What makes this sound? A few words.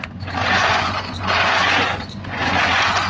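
RC car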